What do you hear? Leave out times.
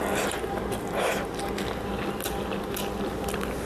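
Close-miked chewing of rice and fried greens, with many small sharp crunches and mouth clicks scattered throughout, over a steady low hum.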